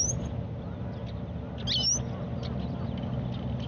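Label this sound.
goldfinch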